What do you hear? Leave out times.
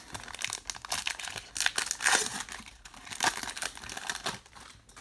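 Crinkling of a Topps Star Wars Galaxy trading-card pack's foil wrapper as it is handled and worked open by hand.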